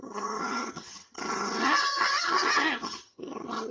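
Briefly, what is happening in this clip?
Long-haired chihuahua growling angrily.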